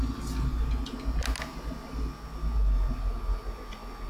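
Handling sounds of a paper-covered cardboard tube on a tabletop: a few sharp taps or clicks, one about one and a half seconds in and another near the end, over a low steady rumble.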